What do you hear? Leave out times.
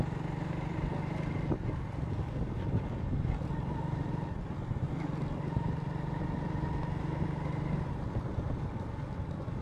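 Motorcycle engine running steadily while riding a dirt track, over a low rumble of wind and road noise.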